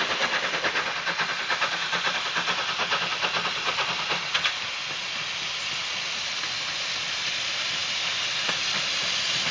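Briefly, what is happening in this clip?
A steam train double-headed by two locomotives approaches with a steady hiss of steam that grows louder.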